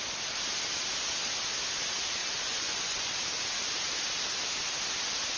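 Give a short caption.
Loud, steady static hiss, a fault in the microphone audio feed. It switches on abruptly.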